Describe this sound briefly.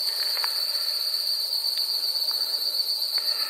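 Insects trilling steadily at one high, even pitch, faint, with a few brief chirps in between.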